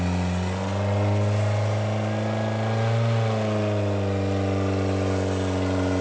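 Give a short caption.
Mazda Miata's four-cylinder engine running at a high idle on its first start after a full rebuild, its speed stepping up and wandering up and down a few times.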